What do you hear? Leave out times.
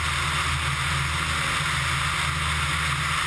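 Pipistrel Virus ultralight's Rotax 912 engine and propeller running hard through the takeoff roll and climb, a steady low drone under a strong rush of airflow over the tail-mounted GoPro.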